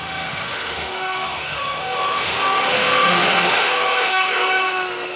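Electric Mini Titan E325 model helicopter, fitted with a scale Dauphin fuselage, flying a low pass: the whine of its motor and rotor grows louder to a peak about three seconds in, then fades with a slight drop in pitch as it moves away.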